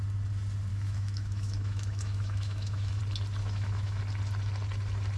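Tempura-battered eggplant slice deep-frying in hot oil: a steady sizzle with dense fine crackling. A strong steady low hum runs underneath.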